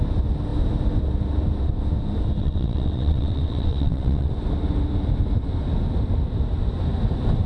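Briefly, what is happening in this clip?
Motorcycle riding at moderate road speed: heavy wind rush on the microphone over a steady engine drone, with a fainter engine note that rises and falls in pitch.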